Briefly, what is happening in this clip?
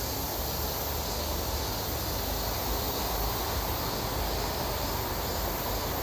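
Cicada buzzing in a continuous high-pitched drone, over a steady low rumble.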